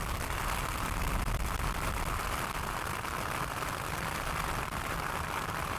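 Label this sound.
rain and airliner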